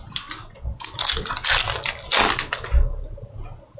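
Foil trading-card pack wrapper crinkling and tearing as the pack is ripped open, a few short crackly bursts about a second to two and a half seconds in.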